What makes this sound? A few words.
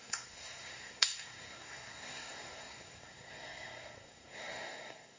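air rifle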